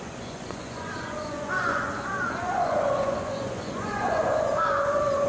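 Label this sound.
crow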